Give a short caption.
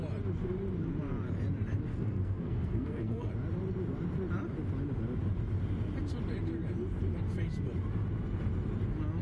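Steady low road and engine noise inside a moving car's cabin, with indistinct voices over it.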